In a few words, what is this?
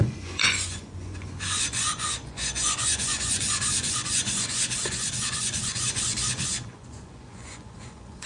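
sharpening stone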